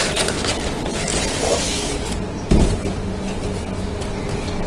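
Crumpled packing paper rustling and cardboard being handled while a boxed camcorder is pulled out of a shipping carton. There is one sharp thump about two and a half seconds in.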